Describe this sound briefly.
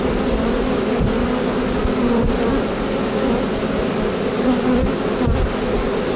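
A swarm of honey bees buzzing in a steady, close hum as the mass of bees crawls over a sheet, with scattered low thumps against the microphone.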